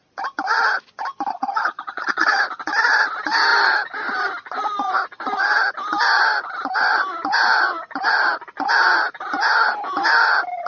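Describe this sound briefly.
White-breasted waterhen calling.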